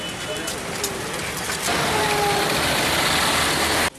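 A bus engine running, heard as loud steady noise with a few voices of people standing around it. The noise grows louder about two seconds in.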